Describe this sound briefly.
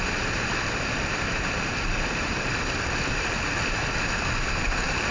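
Steady rushing of a trout stream's rapids, water pouring white over rock.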